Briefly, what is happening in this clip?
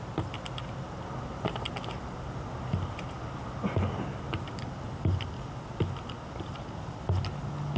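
Peacock pecking shelled peanuts off the ground close by, its beak striking in irregular, sharp taps.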